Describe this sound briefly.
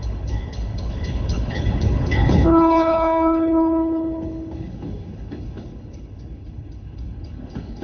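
Diesel freight locomotive sounding its air horn in the grade-crossing pattern of long, long, short, long as it approaches.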